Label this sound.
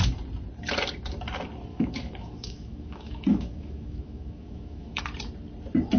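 running water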